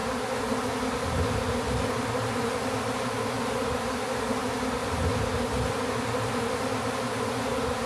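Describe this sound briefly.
A honey bee swarm buzzing: the steady, dense hum of many bees flying around the cluster, with a few faint knocks and rustles.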